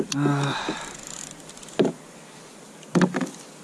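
A few sharp knocks and thumps on the kayak as a freshly landed thornback ray and the fishing gear are handled, with a short wordless grunt about half a second in.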